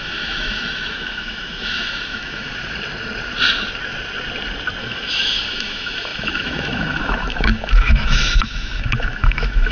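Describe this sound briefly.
Underwater sound of scuba diving.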